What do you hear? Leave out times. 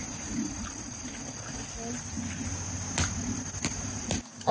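Steady chirring of crickets and other insects, broken by a few sharp knocks.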